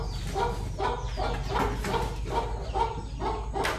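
Chicken clucking in a steady repeating rhythm, about two to three clucks a second, with one sharp click shortly before the end.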